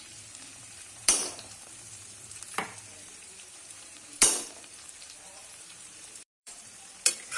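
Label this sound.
frying food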